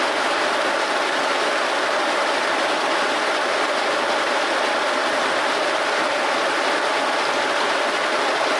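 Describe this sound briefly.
Small river rushing steadily over a shallow rocky riffle, an even, unbroken water noise.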